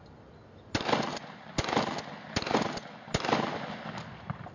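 Remington 870 pump-action shotgun being fired rapidly: four sharp bangs starting about a second in, each under a second apart and each trailing off in an echo.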